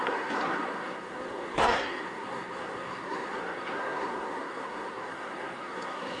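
Steady outdoor background noise, with one sharp knock about one and a half seconds in that rings out briefly.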